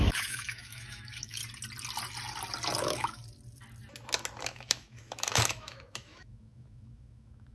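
Water splashing and dripping in a stainless steel saucepan, with several sharp clinks and knocks. A loud rush of outdoor noise cuts off under half a second in, and near the end things go quiet.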